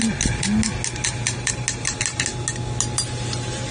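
A metal teaspoon stirring coffee in a ceramic mug, clinking against the sides about five times a second, until the stirring stops a little after three seconds.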